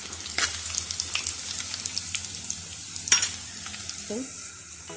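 Sliced shallots and dried red chillies sizzling in hot coconut oil in a clay pot: a steady hiss with frequent crackles and pops of spitting oil, as a spoon stirs and scrapes through them, with one sharper click a little past the middle.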